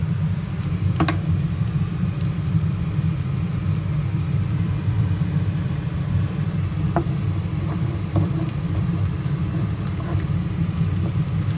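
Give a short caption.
Wooden spoon stirring beaten egg into fried rice in a frying pan, with a few knocks of the spoon against the pan, over a steady low hum.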